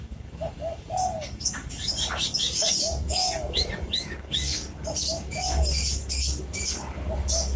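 A dove cooing in repeated three-note phrases, the last note drawn out and falling, about every two seconds, with small birds chirping over it.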